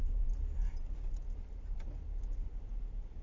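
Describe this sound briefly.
A Jeep driving a rough dirt road, heard from inside the cabin: a steady low rumble of engine and tyres, with rattling and clicking of loose items and a few knocks over bumps.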